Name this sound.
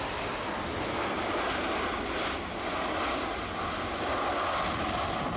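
jet engine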